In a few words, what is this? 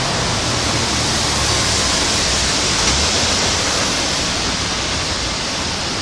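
rain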